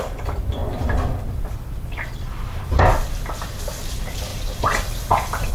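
Hot frying oil in a lidded pot popping: scattered sharp pops, the loudest a little past two and a half seconds in, followed by a faint hiss.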